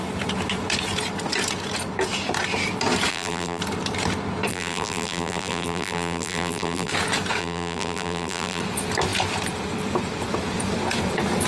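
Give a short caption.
A wooden spatula stirring crabs in a wok, with an irregular clatter of crab shells and spatula knocking against the pan.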